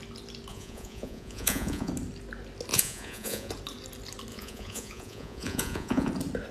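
Wet slurping and sucking as small marinated snails are sucked off a skewer in quick succession, in two spells about one and a half and five and a half seconds in. Sharp clicks are heard along with the slurping, over a faint steady hum.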